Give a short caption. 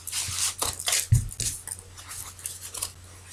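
A deck of oracle cards shuffled by hand: soft sliding and flicking of the cards against each other.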